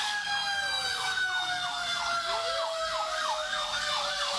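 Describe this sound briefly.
Fire truck sirens.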